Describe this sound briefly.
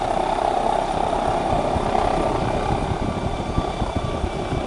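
Air ambulance helicopter running steadily on the ground.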